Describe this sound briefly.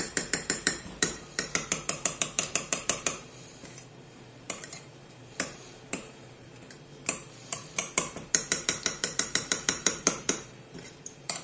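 Kitchen utensils and dishes clinking: a few separate sharp knocks and clinks.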